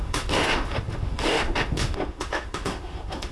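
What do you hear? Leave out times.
Kitchen clatter: pots, dishes and metal utensils knocking and scraping together in irregular clinks and knocks, some ringing briefly.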